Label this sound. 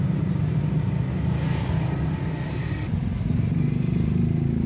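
motorcycle engine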